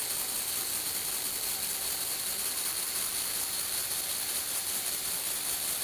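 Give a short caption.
Lego Technic electric motors and plastic gears running steadily as they drive a tilting platform, a continuous whirr with fast fine clicking.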